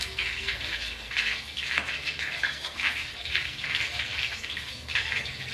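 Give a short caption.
A whole fish shallow-frying in hot oil in a wok with garlic cloves: a steady sizzle full of small crackling pops.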